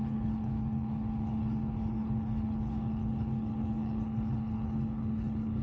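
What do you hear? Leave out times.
Boeing 737-800's CFM56-7 turbofan engines at takeoff and climb thrust, heard inside the cabin at a window seat over the wing: a loud, steady roar with a constant low hum.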